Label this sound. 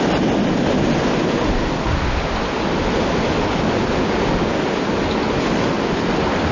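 ocean surf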